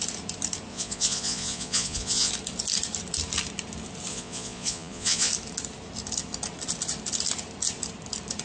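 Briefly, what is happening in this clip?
Clear plastic packaging bags crinkling and rustling in irregular bursts as bar cakes are slipped into them, with occasional light knocks, over a faint steady hum.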